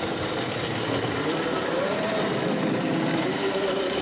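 Old Lima HO-scale starter-set steam locomotive running: its small electric motor whines with a wavering pitch over a steady hiss of wheels rolling on the track.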